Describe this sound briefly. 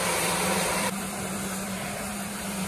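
Pressure washer with a large brush attachment washing cement-sand mortar residue off granite paving: a steady motor hum.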